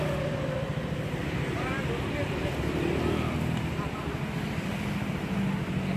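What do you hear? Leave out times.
Roadside street traffic: motorcycle and car engines running with a steady low hum, and vehicles passing.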